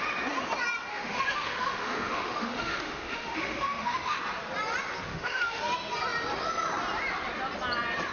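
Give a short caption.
Many children playing at once, their high-pitched voices overlapping in a steady, loud din.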